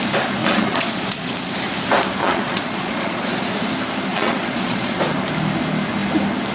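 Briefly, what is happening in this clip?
Irregular clinks and knocks of metal utensils and cookware being handled in food preparation, over a steady hiss.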